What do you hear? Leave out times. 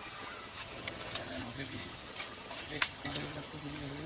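Steady high-pitched drone of insects.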